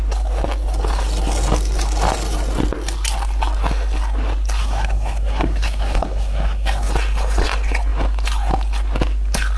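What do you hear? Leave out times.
Frost-covered ice being bitten and crunched up close to a clip-on microphone.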